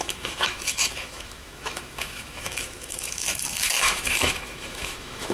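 Hook-and-loop (Velcro) strap on a plastic knife-sheath mount being handled and pulled apart, with faint clicks and rustles and one short rip about four seconds in.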